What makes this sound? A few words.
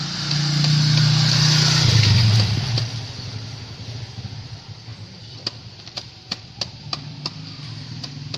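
motorcycle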